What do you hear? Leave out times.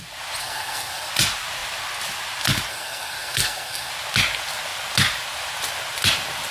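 Blade chopping into brush and wood.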